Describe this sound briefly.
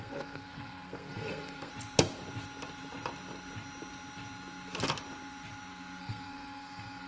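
Small plastic parts of a 3D printing pen being handled: scattered clicks and taps.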